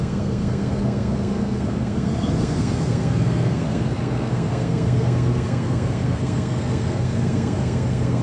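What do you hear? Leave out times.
Caterpillar C13 ACERT diesel engine of a NABI 40-SFW transit bus running under way, heard from the rear seats inside the bus.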